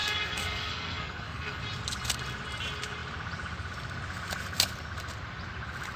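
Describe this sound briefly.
A knife cutting into a fresh cauliflower head, with scattered sharp cracks as it goes through the stalks and florets.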